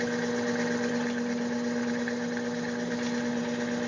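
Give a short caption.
Brastemp BWK16 16 kg top-load washing machine running mid-cycle with a steady, unbroken electric hum.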